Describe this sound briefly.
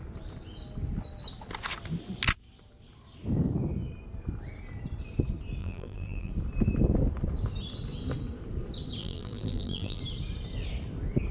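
Woodland birds chirping and singing over the low rumble and wind buffeting of an electric unicycle ride along a bumpy dirt trail.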